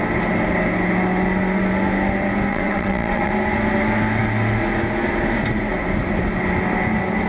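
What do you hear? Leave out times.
Mazda MX-5 race car's four-cylinder engine heard from inside the open cockpit, pulling hard at high revs along with wind and road noise.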